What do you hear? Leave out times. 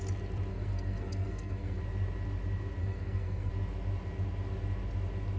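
Pot of chicken kabsa broth cooking on the stove, a steady low rumble and hiss with a faint hum.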